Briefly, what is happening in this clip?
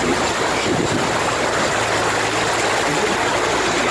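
Steady rush of water along the hull of a river cruise boat under way, with a low, even hum from the boat's engine.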